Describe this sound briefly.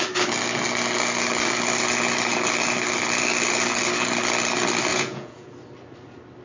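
Wire-feed welder arc burning steadily as a weld is run.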